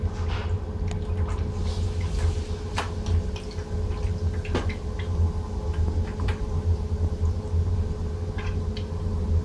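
Steady low hum of a small submersible Eheim Compact 600 water pump circulating water through the hoses and radiator, with scattered light knocks and squishes as the radiator and PVC hose are handled.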